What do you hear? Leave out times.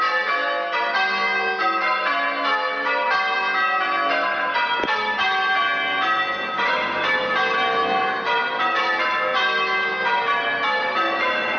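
Church tower bells ringing changes: a steady, rapid succession of bell strikes overlapping one another, running on without a break.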